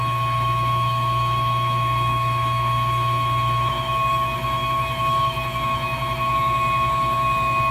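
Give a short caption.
Hot air rework station blowing steadily, a constant fan whir and air hiss with a steady whine. It is heating the PLL configuration resistors on the CPU card to reflow their solder so they can be moved with tweezers.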